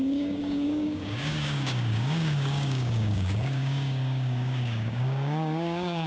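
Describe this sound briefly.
Rally cars revving hard through corners, the engine note climbing and dropping again and again with the gear changes and throttle lifts.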